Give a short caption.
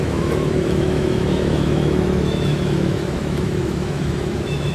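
A motor vehicle's engine running nearby.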